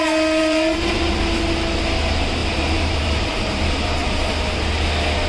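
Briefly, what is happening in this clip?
Inside the cab of a WAP-5 electric locomotive running on the line.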